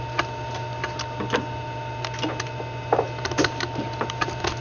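Scattered small clicks and taps as a hard drive's circuit board and small tools are handled, uneven and about a dozen in all, the sharpest just past three seconds in, over a steady low hum.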